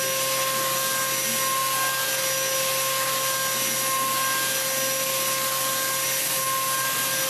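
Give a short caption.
Heavy-duty four-flute 10 mm end mill turning at 7,200 RPM in a CNC mill, cutting hardened 50 HRC medium-carbon steel at a fast feed: a steady whine of several held tones over a continuous hiss.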